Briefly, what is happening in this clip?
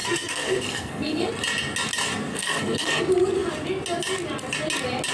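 A Beyblade spinning top whirring inside a stainless steel plate, its tip grinding and clinking on the metal so that the plate rings steadily.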